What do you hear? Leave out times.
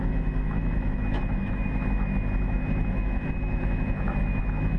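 Toyota HJ61 Land Cruiser's turbo-diesel straight-six pulling hard under load, heard from inside the cab.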